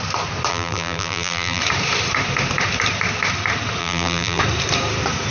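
Scattered hand claps from a small group of people, with a quicker run of claps about halfway through, over a low background murmur.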